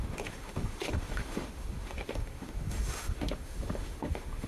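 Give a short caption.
Wind buffeting the microphone with a low rumble, while small wind-driven waves slap and lap against the hull of an inflatable boat in short, irregular splashes.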